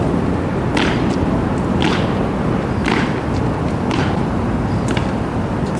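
Honor guards' boots striking the pavement in a slow ceremonial march: four sharp cracks about a second apart, then fainter ticks near the end, over steady background noise.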